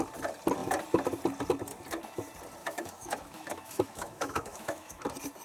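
Wet towels tumbling in the drum of a Samsung Ecobubble front-loading washing machine running with its door open, a quick irregular clatter of slaps, clicks and knocks.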